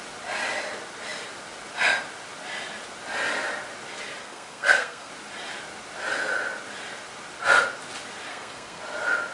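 A woman breathing hard while doing push-ups: a breath about every one and a half seconds, short sharp ones alternating with longer, softer ones.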